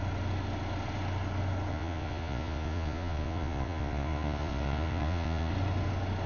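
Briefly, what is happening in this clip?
Heavy diesel machinery on an earthworks site: first an engine idling with a steady low hum.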